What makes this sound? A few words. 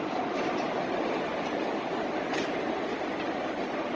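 train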